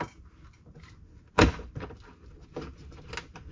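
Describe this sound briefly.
Scattered clicks and knocks of hard parts and tools being handled while a truck's heater box is taken apart.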